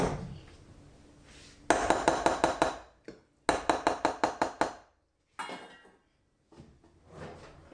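An immersion blender set down with a knock on a wooden counter, then a spoon clinking against a glass mixing bowl in two quick runs of strokes, about eight a second, as the blended tomato sofrito is stirred.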